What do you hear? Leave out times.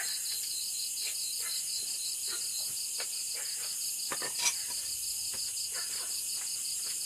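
Insects trilling steadily in a high, pulsing chorus.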